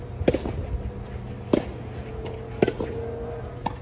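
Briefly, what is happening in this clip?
Tennis ball being hit by rackets and bouncing on the court during a rally.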